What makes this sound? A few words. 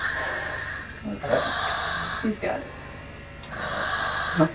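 rebreather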